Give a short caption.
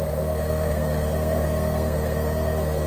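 The 2010 Ferrari 458's 4.5-litre V8 idling steadily after a cold start, the engine note holding even with no revving.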